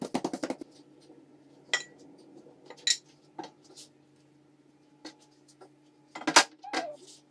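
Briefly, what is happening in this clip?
Countertop handling sounds over a faint steady hum: scattered clicks and clinks.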